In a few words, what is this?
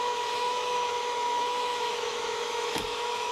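air compressor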